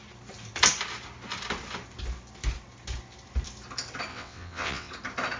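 Irregular clicks and knocks, with a few low thumps about one and a half to three and a half seconds in, from someone moving about the kitchen, handling doors and things.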